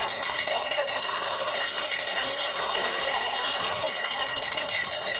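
A cowbell rung rapidly and without a break, a fast metallic clatter with a steady ringing pitch, over crowd voices in the stands.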